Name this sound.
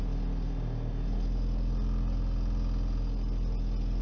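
race car engine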